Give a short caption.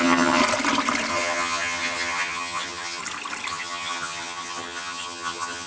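Vintage Kohler toilet flushing.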